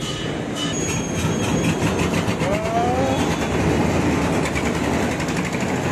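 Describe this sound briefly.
Single-cylinder diesel engine of a paddy threshing machine running steadily, with the clatter of its belt drive and gearbox.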